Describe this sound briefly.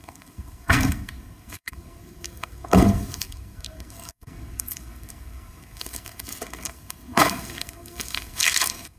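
Slime being handled: a dark crunchy layer pressed and broken over soft slime gives a dense run of crackles, snaps and tearing sounds.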